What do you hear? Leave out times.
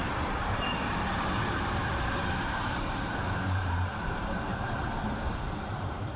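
Tram passing close by on a city street: steady rumble of its wheels on the rails and its running gear.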